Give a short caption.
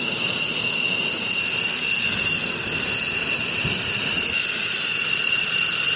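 F-15E Strike Eagle's twin turbofan engines running at taxi power: a steady high-pitched whine over a rushing hiss.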